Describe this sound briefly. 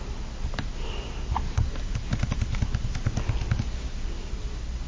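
Scattered sharp computer clicks and taps.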